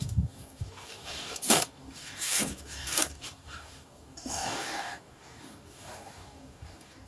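A few short knocks and rubbing as a hand presses and works the new fuel pump module into place in the fuel tank opening. A couple of sharp, noisy breaths from the man as he strains.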